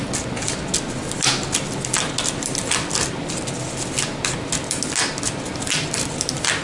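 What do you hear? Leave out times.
A tarot deck being shuffled by hand: an irregular run of small card clicks and flicks.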